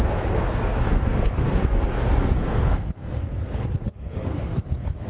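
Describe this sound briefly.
Loud wind noise buffeting the microphone of a weather-balloon payload camera as the payload descends through the air, a steady rushing rumble.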